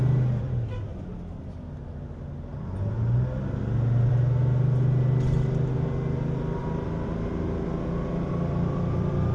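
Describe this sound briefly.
City bus engine heard from the back seats inside the bus, running loud and steady.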